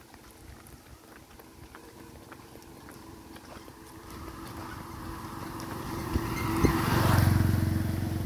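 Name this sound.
motorcycle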